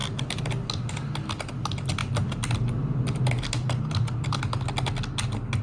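Computer keyboard typing: a quick, uneven run of keystrokes as a name is typed into a text field.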